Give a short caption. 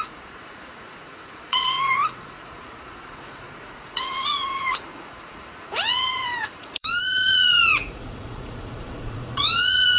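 Cat meows dubbed in from another recording: four short meows.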